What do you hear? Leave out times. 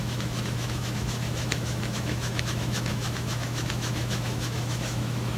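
Fine-tooth comb scratching across a dandruff-flaked scalp of short hair.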